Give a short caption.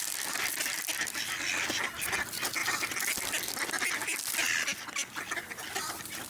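Mallard ducks quacking and calling, with many short sharp clicks and taps mixed in.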